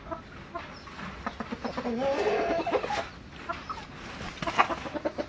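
Chickens clucking with short calls, a longer call about one and a half seconds in. Near the end comes a cluster of sharp flapping sounds from a rooster beating its wings.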